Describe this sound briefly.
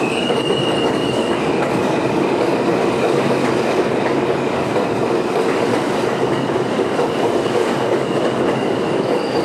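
New York City subway train, an R160 M train, running through the elevated station: steady wheel-on-rail noise with several high, steady wheel squeals.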